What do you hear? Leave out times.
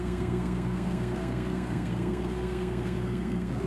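Outboard motor running steadily with the boat under way, over the wash of water past the hull.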